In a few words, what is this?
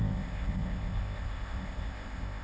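boat engine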